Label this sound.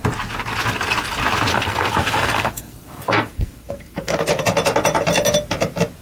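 pouring liquid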